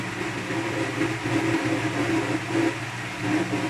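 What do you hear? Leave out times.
Steady low machine hum with a wavering drone, like a motor-driven appliance running.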